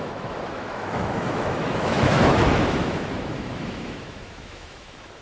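A rushing whoosh effect in the soundtrack that swells to a peak about halfway through and then slowly fades, like a wave surging in and drawing back.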